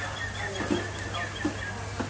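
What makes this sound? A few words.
vehicle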